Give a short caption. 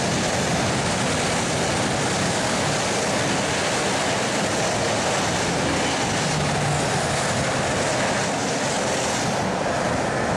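Rolling-highway freight train, lorries carried on low-floor wagons, passing close by.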